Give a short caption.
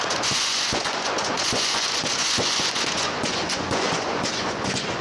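Consumer fireworks cakes firing a continuous barrage: a dense run of shots launching from the tubes and bursting overhead.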